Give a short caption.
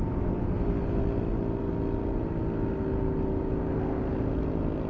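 Motorcycle engine running at road speed, its pitch drifting slowly up and down with the throttle, over a steady rush of wind noise.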